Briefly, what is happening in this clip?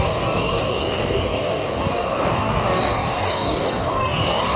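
Echoing din of a large gym hall with several volleyball games going on: volleyballs being hit and bouncing on the hardwood floor over a steady murmur of players and spectators, with a sharp knock now and then.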